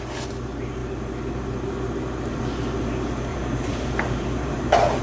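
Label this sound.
spatula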